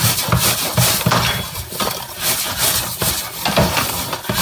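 Hands kneading a bulgur çiğ köfte mixture, pressing and rubbing it against the dimpled bottom of an aluminium pan in irregular strokes.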